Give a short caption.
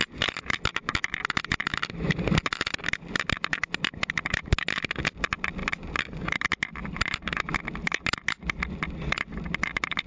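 Unpowered gravity luge cart rolling fast down a paved track: a continuous rumble of its wheels on the surface with a dense, irregular rattling and clattering from the cart.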